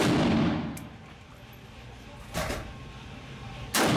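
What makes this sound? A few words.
pistol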